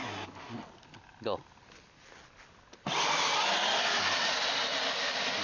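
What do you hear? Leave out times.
Battery-powered ride-on toy Harley motorcycle running on its faster speed setting: the electric drive motor whirs as the plastic wheels roll over dry grass and dirt.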